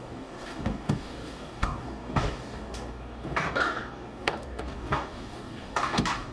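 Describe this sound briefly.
Scattered knocks and clinks of dishes, utensils and containers being handled during food prep, over a steady low hum.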